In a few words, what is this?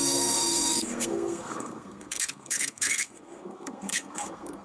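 drill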